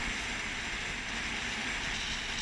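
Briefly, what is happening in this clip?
Wind rushing over a helmet-mounted camera with road noise from a road bike in motion.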